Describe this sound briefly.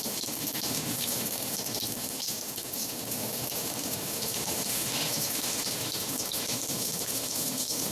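Bathroom tap running a thin stream into a porcelain sink, the water splashing steadily on the basin and drain, with small dripping splashes throughout.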